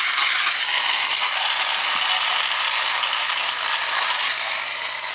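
Vintage tin walking robot's crank-driven flywheel gear train whirring with a ratcheting clatter. It is cranked up to speed, then runs on the flywheel, with a faint rising tone about half a second in.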